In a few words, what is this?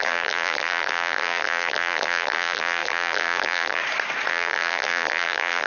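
applause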